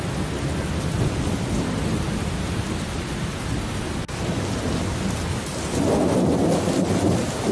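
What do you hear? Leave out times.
Steady rain with three rolls of thunder rumbling through it.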